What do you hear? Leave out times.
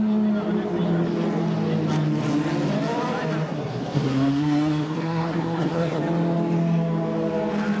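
Several racing car engines revving and passing on a wet track, their notes rising and falling as they change speed.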